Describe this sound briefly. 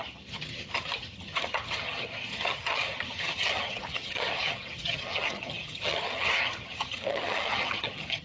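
A block of sand and cement being soaked and crumbled by hand in water in a plastic tub.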